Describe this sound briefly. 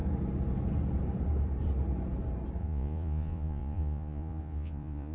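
Inside a moving city bus.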